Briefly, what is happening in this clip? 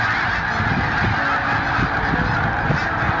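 A large flock of snow geese calling all at once: a loud, continuous din of countless overlapping honks with no break.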